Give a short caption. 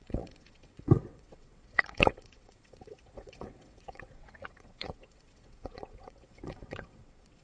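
Underwater sound heard through a submerged camera: irregular sharp clicks and knocks over soft gurgling water.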